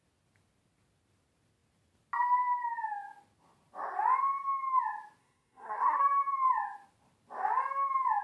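Puppy crying while left alone: after a couple of seconds of quiet, five long drawn-out wails in a row, each rising and then falling in pitch. The crying is separation distress.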